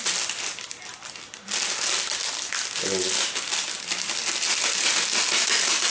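Clear plastic bag crinkling as hands work a camera lens out of it. The crackling starts about two seconds in, runs dense and irregular, and is loudest near the end.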